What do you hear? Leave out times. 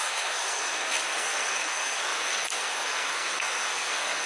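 Tropical forest ambience: a steady high insect drone over a hiss, with a few sharp clicks and snaps scattered through.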